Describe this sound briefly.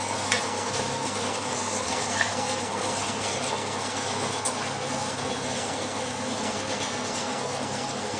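Rambak cracker slicing machine running steadily: a 1/4 HP electric motor drives a steel-bladed disc while a log of cracker dough is fed through its tube and sliced thin. It makes a steady mechanical hum and whir.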